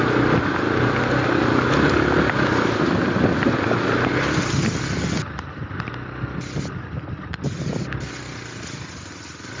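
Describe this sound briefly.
Hero Xpulse 200 4V's single-cylinder engine running as the bike is ridden over a rough, muddy trail, heard from the rider's seat. The engine note rises and falls with the throttle.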